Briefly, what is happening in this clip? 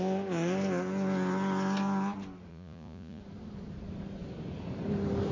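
Land Rover Freelander rally car driven hard on loose gravel. The engine revs rise and fall sharply as it accelerates and changes gear, over the hiss of gravel thrown by the tyres.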